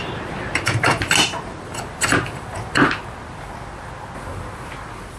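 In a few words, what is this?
carburetor parts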